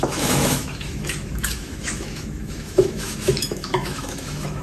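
Chopsticks and a spoon clinking against ceramic bowls at a meal: three sharp clinks about three seconds in, the first the loudest, after a brief soft rustle near the start.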